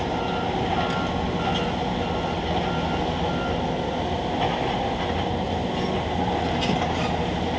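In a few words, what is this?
crane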